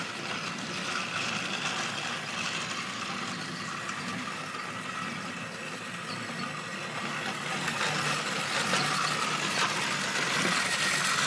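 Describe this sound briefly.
Battery-powered toy trains running on plastic track: a steady motor whir with rattling wheels and cars, swelling louder as a train passes close.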